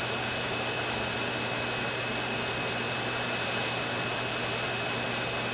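Steady electrical hiss with a thin high-pitched whine and a faint low hum running unchanged: the recording's background noise, with no other sound.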